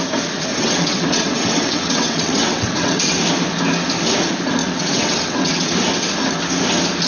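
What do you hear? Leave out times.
Automatic high-speed shrink-wrap packing machine running: a steady mechanical hum with continual clicking and clatter of plastic switch-panel frames on its conveyor.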